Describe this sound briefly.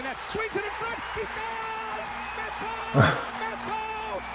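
Ice hockey TV broadcast: a play-by-play commentator calls the action over the game sound.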